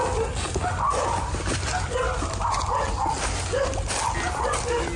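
Animal calls: many short, pitched, yipping calls one after another, with scattered sharp clicks and crackles, one louder about four seconds in.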